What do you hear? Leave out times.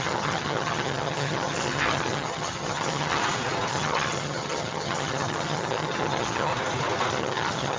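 Motor-driven roller sugarcane crushing machine running steadily, its electric motor and geared rollers turning.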